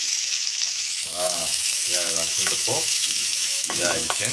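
Sliced onions and green chillies sizzling steadily as they fry in hot oil in a kadai, stirred with a wooden spoon; the sizzle brightens about a second in.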